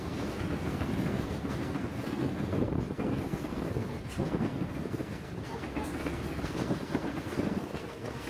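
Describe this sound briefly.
Freight train of covered hopper cars rolling past at speed: steel wheels running on the rails, steady throughout, with some clicking.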